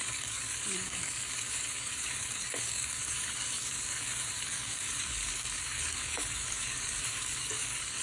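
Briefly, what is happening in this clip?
Pork pieces and beef slices sizzling steadily in a hot frying pan, with a few light clicks as metal tongs turn the meat against the pan.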